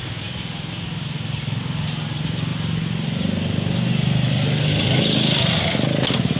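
Mitsubishi Canter's 4M40 2.8-litre four-cylinder diesel idling steadily, with a sharp knock near the end.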